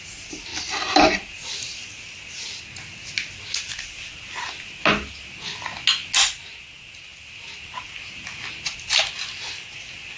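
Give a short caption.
Metal clicks and taps of staple strips being handled and fitted into the staple channel of a hand tape tying tool.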